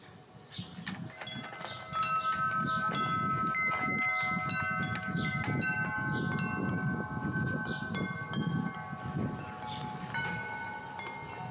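Chimes ringing: many struck metallic tones of different pitches start one after another and ring on, overlapping, over a low rumble. They get louder about two seconds in.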